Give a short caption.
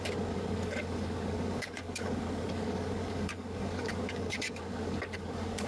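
A steady low mechanical hum.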